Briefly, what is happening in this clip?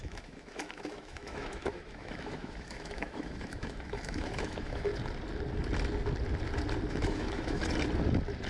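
Wind buffeting the microphone during a ride, with scattered clicks and rattles.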